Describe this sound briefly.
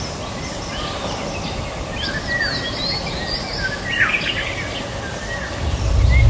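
Wild birds chirping and calling now and then: short, quick notes and sweeps over a steady outdoor background hiss.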